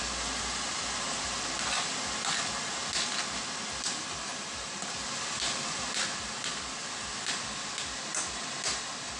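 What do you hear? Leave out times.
Cookware clinking and knocking.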